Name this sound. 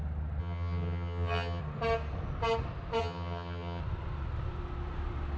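car horn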